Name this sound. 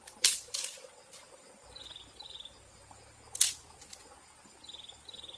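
water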